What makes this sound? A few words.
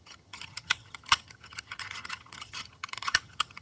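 plastic container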